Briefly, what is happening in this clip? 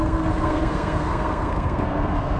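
Rumble of wind on the microphone and tyre noise from riding along a paved trail.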